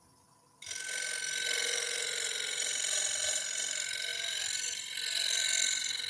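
Skew chisel making a light tidying cut into the corner at the foot of a wooden bowl spinning on a lathe: a steady, high ringing hiss that starts about a second in and cuts off suddenly near the end.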